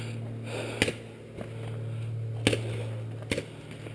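A few sharp pops of paintball markers firing at uneven intervals, over a steady low hum.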